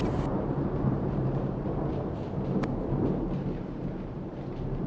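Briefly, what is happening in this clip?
Low rumbling drone closing out the track.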